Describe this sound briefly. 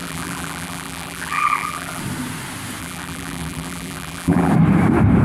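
Thunderstorm with rain hissing steadily.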